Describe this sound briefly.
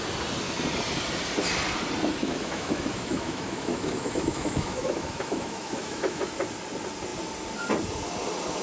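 South African Railways GMAM Garratt steam locomotive letting off steam.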